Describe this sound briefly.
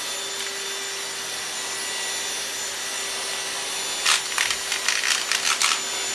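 Cordless stick vacuum running on carpet with a steady motor whine, broken several times by short bursts of sharp rattling clicks as hard debris is drawn into the floor head.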